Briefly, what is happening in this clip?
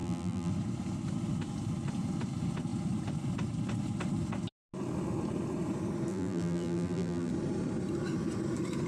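Steady roar of a pressurised burner heating a wok of oil.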